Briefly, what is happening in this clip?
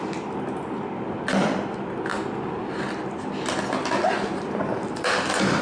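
A cardboard shipping box being opened: a utility knife slitting its packing tape and the cardboard flaps pulled apart, heard as several sharp scrapes and rips over a steady background hum.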